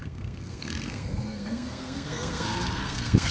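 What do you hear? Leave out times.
Small 65cc dirt bike engines running as the bikes ride away around the track.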